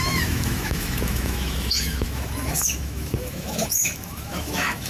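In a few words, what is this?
monkey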